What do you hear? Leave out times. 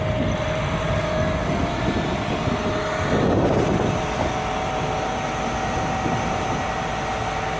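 Truck-mounted boom crane running steadily with a high whine from its hydraulics as it lowers a suspended air-conditioning unit.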